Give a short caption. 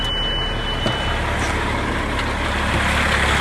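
Diesel engine of a 1997 Peterbilt 379 truck. A few clicks.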